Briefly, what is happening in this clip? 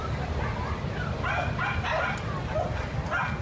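A dog vocalising in short pitched bursts, several times in a few clusters, over a steady low rumble.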